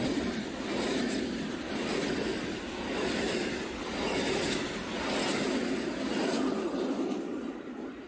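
Heritage passenger train running by: a steady rumble with clattering wheels and a few sharp clanks, fading away over the last couple of seconds as it recedes.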